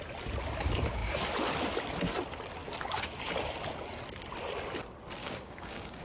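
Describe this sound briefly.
River water rushing and splashing against a homemade kayak skinned in tarpaulin as it is paddled downstream. There are irregular swells and scattered short knocks.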